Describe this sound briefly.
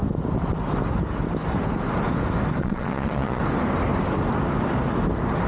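Car driving along a street: steady road and tyre noise with wind rumbling on the microphone, and other traffic around.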